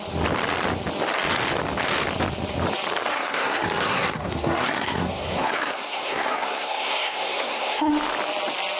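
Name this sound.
drone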